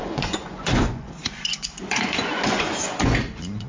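Metal wrenches clinking and rattling as they are picked out of a tool chest drawer tray, with two heavier thumps, about a second in and just past three seconds.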